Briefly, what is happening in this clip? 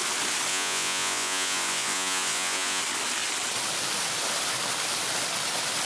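Water falling steadily at a small waterfall, an even, unbroken rush.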